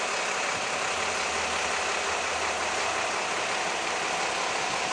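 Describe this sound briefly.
Diesel engines of two Scania fire engines running at idle.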